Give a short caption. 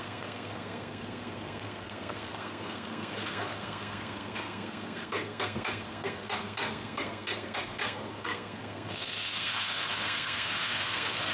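Beaten egg sizzling in hot oil in a deep griddle pan.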